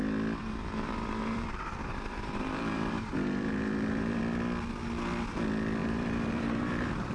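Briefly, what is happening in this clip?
Supermoto motorcycle engine running at a steady cruise, its pitch dipping and climbing back a few times as the throttle changes.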